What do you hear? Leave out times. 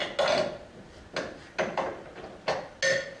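Hand tools clanking and clinking against the metal of a car's engine mount, with about a dozen irregular strikes, some with a short metallic ring, as the mount is worked loose.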